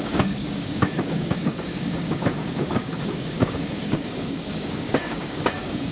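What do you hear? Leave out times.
Steam-hauled train heard from an open carriage window, with steady running noise throughout.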